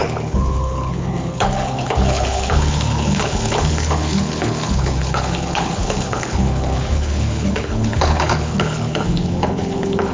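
Shallots, green chillies, curry leaves and dal sizzling in hot groundnut oil in a stainless steel pan. A wooden spatula stirring them makes scattered scrapes and taps against the pan over a steady hiss.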